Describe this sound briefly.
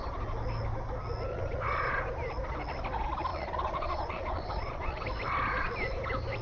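Wildlife ambience.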